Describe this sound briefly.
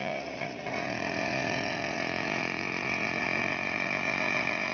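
Small vehicle engines running in road traffic, close and buzzing, the engine note shifting in pitch as the speed changes.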